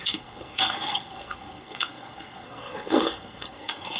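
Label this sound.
fork and chewing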